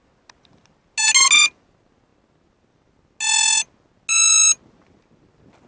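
FPV quadcopter motors beeping their start-up tones before take-off: a quick run of changing notes, then one lower beep and one higher beep.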